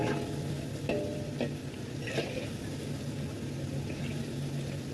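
Battered cauliflower florets deep-frying in a wok of hot oil, a steady bubbling sizzle, with a few light clicks of the spatula against the wok, the sharpest about a second in.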